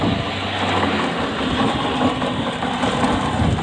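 Motor of the block-making machinery running steadily, with a low hum that fades out about a second in.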